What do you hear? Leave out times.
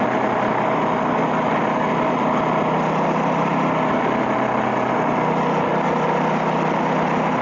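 Small single-cylinder engine of a motorized bicycle running steadily while riding, its pitch stepping up and down several times as the throttle changes.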